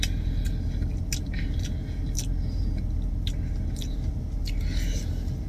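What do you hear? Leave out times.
A person chewing a mouthful of watermelon: irregular wet clicks and smacks of the mouth, over a steady low hum.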